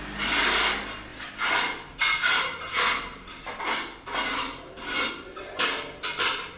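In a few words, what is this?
scraping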